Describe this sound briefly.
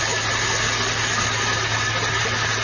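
Steady hiss with a low, even hum underneath, unchanging throughout, with no distinct splashes or calls standing out.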